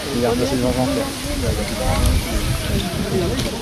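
People's voices talking throughout, over a low rumble of wind on the microphone.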